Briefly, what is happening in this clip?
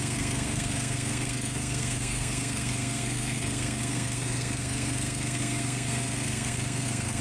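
Small boat's engine running steadily at a constant speed, a low even drone with no change in pitch.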